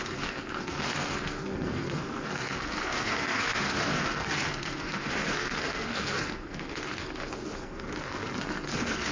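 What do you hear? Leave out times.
Clear plastic wrapping bag crinkling and rustling as it is worked off an inverter.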